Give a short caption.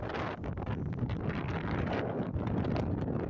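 Strong, gusty wind blowing across a phone's microphone: a loud, continuous buffeting rumble that swells and eases from moment to moment.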